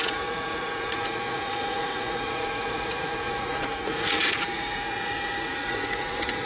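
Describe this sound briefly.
Small battery-powered robot vacuum cleaner's motor running with a steady high whine.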